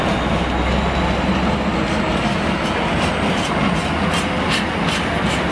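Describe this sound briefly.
Freightliner Class 66 diesel locomotive passing.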